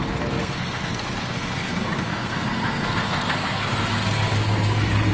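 Military vehicle engine running steadily, a noisy rumble that grows a little louder toward the end.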